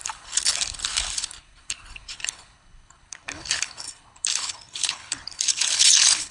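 Dry straw and reeds crackling and rustling as they are stepped and shifted on, in irregular bursts: a cluster in the first second and a half, then a denser run from about three and a half seconds in.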